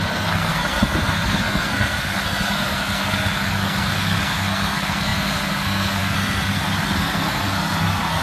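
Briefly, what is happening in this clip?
Massey Ferguson 6290 tractor's diesel engine running while driving a Krone Comprima CF 155 XC baler-wrapper.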